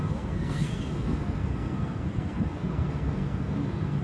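V-set double-deck intercity electric train rolling slowly into the platform, a steady low rumble with a brief high hiss under a second in.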